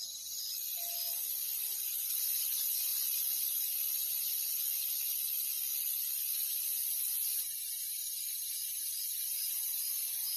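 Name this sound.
hiss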